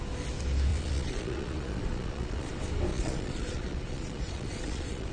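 Cotton swab rubbing over the front glass of a camera lens, a faint dry scratchy rubbing.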